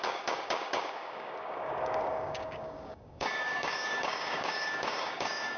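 9mm Glock pistol fire: a fast string of about six shots from a Glock G43X, roughly four or five a second, stopping about half a second in and echoing away. About three seconds in, a Glock G48 fires a slower string, about two or three shots a second, each followed by a metallic ringing.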